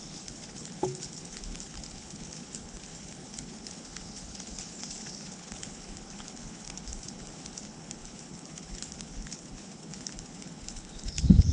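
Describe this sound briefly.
Rain falling in a forest, a steady hiss with scattered drops pattering and dripping on leaves and gravel.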